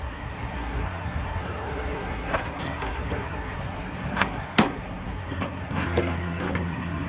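Condenser fan and its plastic shroud being worked up and out of the engine bay: a series of plastic clicks and knocks, the sharpest about five seconds in, over a steady low hum that grows louder near the end.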